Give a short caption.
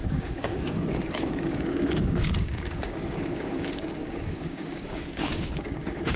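Mountain bike rolling over a rough dirt track, its tyres running with a steady rush and its frame and parts rattling and knocking irregularly over bumps.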